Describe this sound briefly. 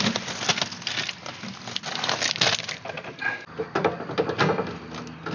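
Irregular rustling, scraping and clicking handling noises from work inside an open electrical breaker panel.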